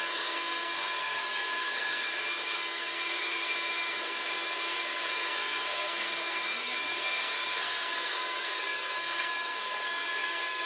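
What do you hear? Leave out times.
Vacuum motor of a vacuum-forming table running steadily, a loud whine over a rushing hiss, as it sucks a heated plastic sheet down over a canopy form.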